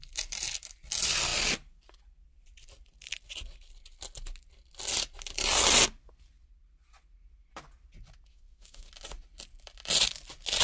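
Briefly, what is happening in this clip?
Round hook-and-loop (Velcro) discs being peeled off and pressed onto a Velcro-covered board.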